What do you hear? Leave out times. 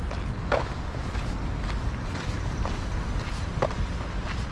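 Footsteps on a sidewalk over a steady low street rumble.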